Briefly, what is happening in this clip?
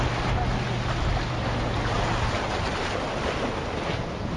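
Small sea waves lapping and splashing against shoreline rocks in soft, repeated swells, with wind buffeting the microphone.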